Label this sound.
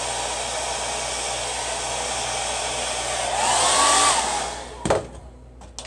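hair dryer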